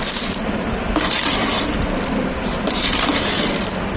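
Spoonfuls of granulated sugar tipped into a glass blender jar onto mango and cream, the grains falling in several short rattling bursts.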